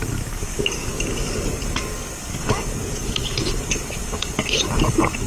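Irregular small clicks and crackles from dive gear and the camera housing, heard underwater over a steady low rumble of water.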